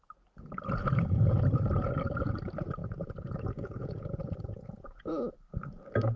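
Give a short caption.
Water sloshing and gurgling heard underwater.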